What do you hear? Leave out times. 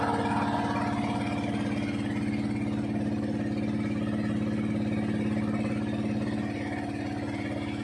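Small wooden tour boat's engine running steadily.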